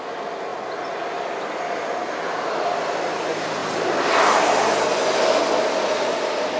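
A motorcycle approaching and passing close by: a steady engine hum with a rushing swell that builds to its loudest about halfway through, then eases as it moves away. A sharp click near the end.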